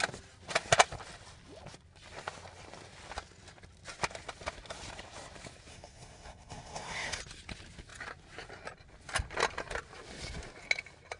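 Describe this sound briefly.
iClimb aluminium roll-up mini camp table being unrolled and its legs set up: irregular metallic clacks and rattles of the slats.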